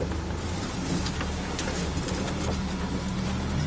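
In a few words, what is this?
car engine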